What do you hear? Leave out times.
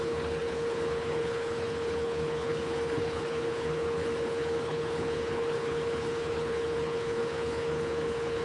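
DC welder supplying current for electrolytic etching of stainless steel, giving off a steady, pure, mid-pitched whine that holds one pitch without change, over a faint hiss.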